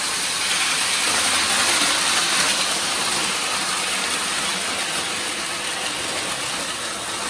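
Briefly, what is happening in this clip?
Lionel O gauge toy train pulled by two NW2 switcher models running on three-rail tinplate track.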